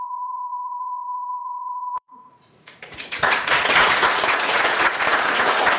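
A steady single-pitch test-card tone that cuts off with a click about two seconds in, followed by an audience applauding.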